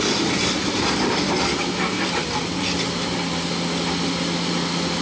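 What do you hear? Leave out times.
Kobelco hydraulic crawler excavator's diesel engine running under load, its note shifting in pitch as the boom and bucket work, with scattered knocks and scraping from large cut stone blocks being pushed and tipped over.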